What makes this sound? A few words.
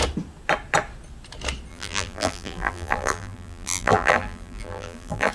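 sewing machine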